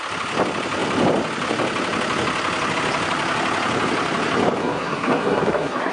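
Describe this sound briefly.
Steady engine noise running on loudly.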